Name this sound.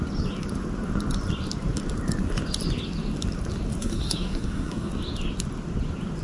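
birds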